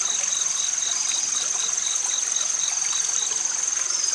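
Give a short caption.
Outdoor ambience.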